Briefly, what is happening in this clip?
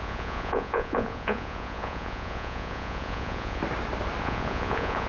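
Surface noise of a worn 1940 optical film soundtrack: steady hiss over a low hum.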